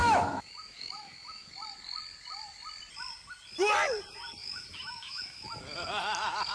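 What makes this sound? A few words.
frog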